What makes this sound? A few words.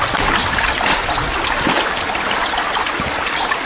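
hand saw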